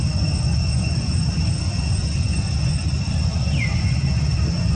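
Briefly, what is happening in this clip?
Insects droning in two steady high tones over a low steady rumble.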